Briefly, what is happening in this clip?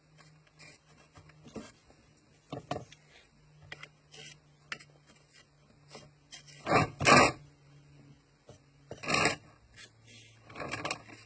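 Paintbrush scrubbing and dabbing oil wash over a plastic model tank: a long run of short scratchy strokes and taps, with a few louder knocks.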